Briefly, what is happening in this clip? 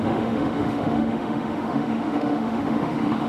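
Bench drill press running steadily, its bit drilling rivet holes through layered Kydex sheet into a wooden backer block.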